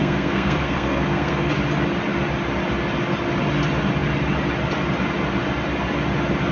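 Machine running with a spiral bevel ring gear and pinion turning in mesh: a steady mechanical hum with a low, even drone, amid workshop machinery noise.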